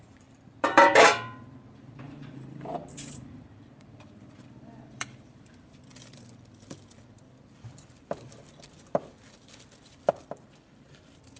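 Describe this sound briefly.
Clattering of a stainless steel cooking pot and utensils.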